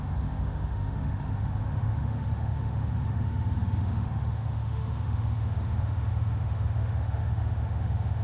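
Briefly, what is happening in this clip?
Diesel engines of hydra mobile cranes running steadily during a truck recovery lift.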